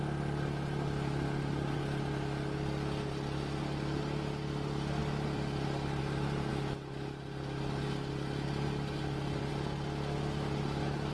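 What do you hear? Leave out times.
Small engine of an ATV used as a dog-team training rig, running steadily at a constant low speed.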